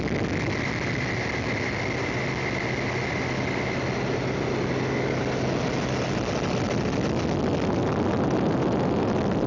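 Antique biplane in flight: the engine drones steadily under a heavy rush of air over the open cockpit.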